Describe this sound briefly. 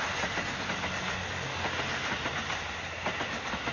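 The D51-200, a 2-8-2 steam locomotive, passes hauling passenger coaches: the noise of locomotive and coaches on the rails builds, peaks as the train goes by and fades as it pulls away.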